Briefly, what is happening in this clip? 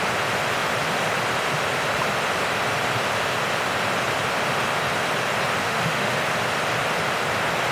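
A small stream cascading over a series of low rock ledges: a steady, unbroken rush of falling water.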